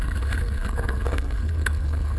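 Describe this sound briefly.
In-cabin sound of a stripped autocross car driving on a dirt track: a steady low rumble of engine and road, with a few brief rattles and clatters from the car's body.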